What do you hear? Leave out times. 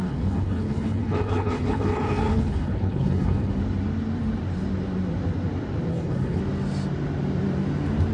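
Car driving on a highway, heard from inside the cabin: steady engine and road noise, with the engine's pitch wavering a little.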